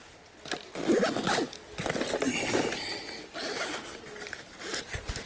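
Zipper of a Shimano tackle backpack being drawn open, then a hand rummaging and scraping through its pockets.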